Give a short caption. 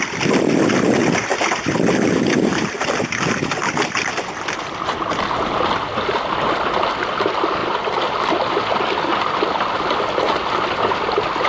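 Water rushing and gurgling along a small boat's hull while under way.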